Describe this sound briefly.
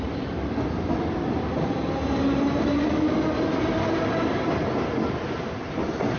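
Paris Metro train running past a platform.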